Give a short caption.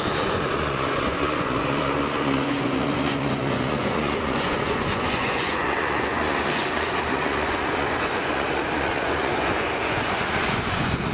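Twin-turboprop military transport aircraft flying low with its landing gear down, its engines and propellers droning steadily as it passes.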